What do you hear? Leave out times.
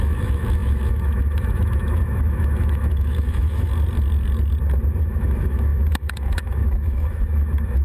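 Wind buffeting the microphone of a handlebar-mounted camera on a moving road bike: a loud, steady low rumble, with a few brief knocks from road vibration.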